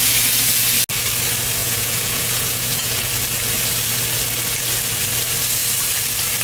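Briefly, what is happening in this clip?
Soft rustling and crinkling of asparagus being wrapped in paper towel and a cloth food wrap, with a few sharp knocks.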